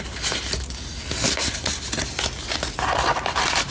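Paper and card handled by hand: soft rustling and sliding as a small tag goes into a paper pocket and a journal page is touched, with a few light clicks and taps.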